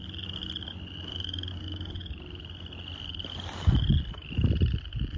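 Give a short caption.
A chorus of frogs calling in a marsh.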